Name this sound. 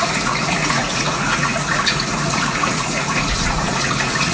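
bathtub tap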